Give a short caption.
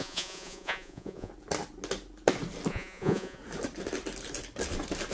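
Cardboard advent calendar door being pressed in and torn open, with an irregular run of crackles, taps and scrapes of thin cardboard.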